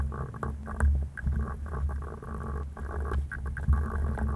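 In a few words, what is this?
keyboard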